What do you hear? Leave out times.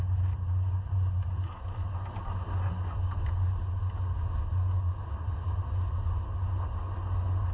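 A scallop survey dredge under tow, heard underwater from a camera on its frame: a steady low hum throughout.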